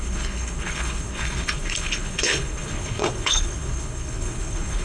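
A few light metallic clinks and knocks from small engine-kit parts being handled on a table: the loudest about two and a half seconds in, then two more about a second later.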